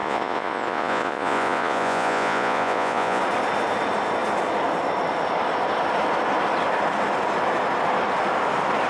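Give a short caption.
Montana Rail Link diesel locomotives passing slowly, their engines running with a steady, even rumble mixed with wheel and rail noise.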